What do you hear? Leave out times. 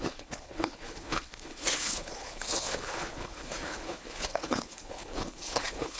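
Shaved ice crunching close up as it is chewed and scooped with a metal spoon: a dense, continuous run of crisp crackles.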